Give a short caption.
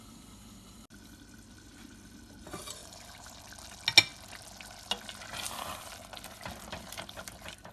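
Wooden spoon stirring chunks of chicken in a simmering tomato sauce in a stainless steel pot, a wet, sloshing stir with four sharp knocks spread through it.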